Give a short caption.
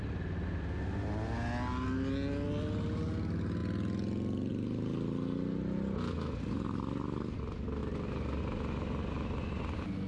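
Motorcycle engine sound, starting with a Harley-Davidson Pan America 1250's V-twin revving up as it pulls away. Another motorcycle follows, running steadily.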